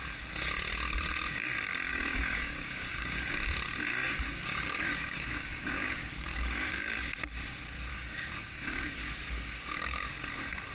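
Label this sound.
dirt bike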